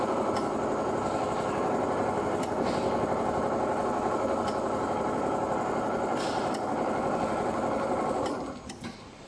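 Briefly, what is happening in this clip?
Richpeace CNC pattern sewing machine stitching a quilted panel.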